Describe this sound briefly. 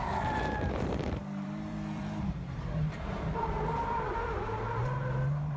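Drift cars sliding in tandem: engines revved up and down over and over as the drivers work the throttle, with tyres squealing through the slides.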